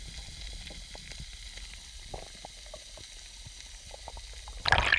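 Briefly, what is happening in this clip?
Underwater sound picked up by a submerged camera during a dive: water moving around the microphone, with scattered sharp clicks and knocks.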